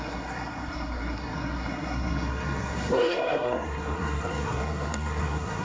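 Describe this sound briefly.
Diesel freight locomotive horn.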